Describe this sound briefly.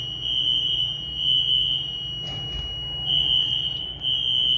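Siemens ZH-MC-R fire alarm horn strobes sounding a loud, high-pitched horn in repeating groups of pulses with short pauses between, a fainter steady tone carrying on through the pauses.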